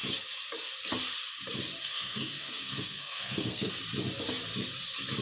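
Sliced onions, curry leaves and ginger-garlic paste sizzling in hot oil in a clay pot, with a wooden spatula stirring and scraping them round in quick repeated strokes, the strokes coming faster from about a second in.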